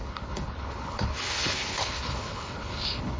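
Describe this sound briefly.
Sharp wooden knocks and cracks at irregular intervals, about a dozen in all, with a few brief rustles of a plastic bag in between.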